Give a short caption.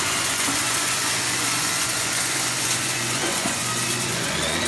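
Miele C3 Complete canister vacuum cleaner running at full power with its turbo brush, a steady rushing noise with a faint whine, as the brush is pushed forward and pulled back over carpet strewn with rice, couscous and sawdust.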